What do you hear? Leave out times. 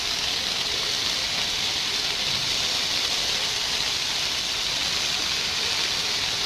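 Cubes of tofu sizzling steadily as they fry in oil in a nonstick pan. A few short knocks come as the pieces are turned over by hand and with a wooden spatula.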